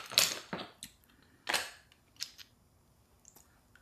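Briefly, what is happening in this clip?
Shellfish shells being cracked and handled while eating a seafood boil.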